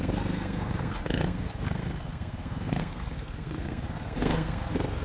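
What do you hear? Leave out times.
Trials motorcycles ridden slowly over a rocky trail: engines running at low revs, with frequent sharp clicks and knocks of stones under the tyres.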